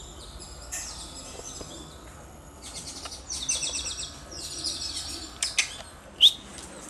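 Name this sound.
bird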